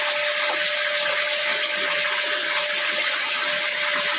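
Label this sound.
background noise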